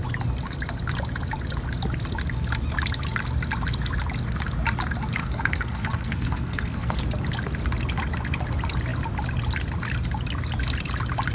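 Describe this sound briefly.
Steady trickling water, a continuous dense patter of small splashes.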